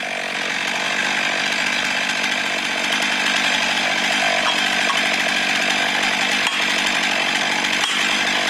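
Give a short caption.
Stihl MS 661 Magnum two-stroke chainsaw making the back cut to fell a ponderosa pine.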